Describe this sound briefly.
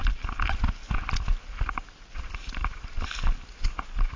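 Chocolate Labrador running over forest leaf litter, heard from a camera strapped to its body: a quick, uneven run of paw thuds, knocks and leaf crunching.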